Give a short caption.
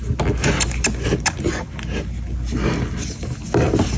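Hands crushing and squeezing soft reformed cornstarch chalk: an irregular run of soft crunches and squeaky, crackling rasps as the powdery chunks give way.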